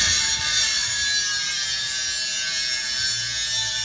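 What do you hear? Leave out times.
Handheld angle grinder grinding a steel beam during surface preparation.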